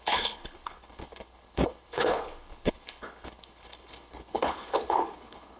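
Mallet tapping a lower main bearing shell into its saddle in a BMW N54 engine's aluminium lower crankcase: about four sharp knocks with a few lighter ticks, the loudest about halfway through. The shell is a tight fit and hard to move.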